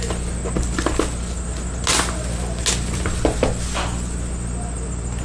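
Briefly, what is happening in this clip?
Plastic shrink wrap being picked at and peeled off a cardboard trading-card hobby box: scattered crinkles and small clicks from the hands and box. A steady low electrical hum runs underneath.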